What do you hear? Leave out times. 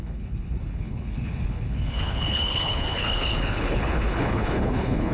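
Jet airliner's twin engines passing low overhead: a loud steady rumble that swells as the plane comes closer.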